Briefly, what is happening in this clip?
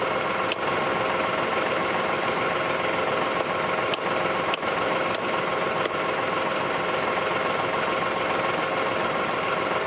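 Tractor diesel engine idling steadily, with hammer blows on a wooden fence post and brace rail.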